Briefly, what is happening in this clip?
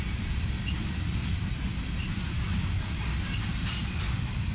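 Covered hopper cars of a freight train rolling past at close range.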